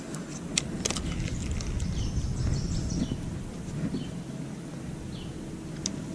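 Low rumble of wind and handling on the microphone, with a few sharp clicks and several short, high bird chirps.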